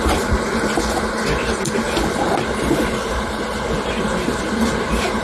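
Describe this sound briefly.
A few light clicks and taps as the parts of a toy car are handled.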